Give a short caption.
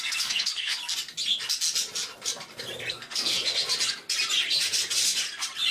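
A flock of budgerigars chattering and warbling without pause, a dense mix of fast chirps and squawks.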